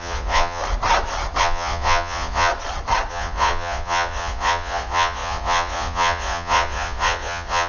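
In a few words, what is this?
hand saw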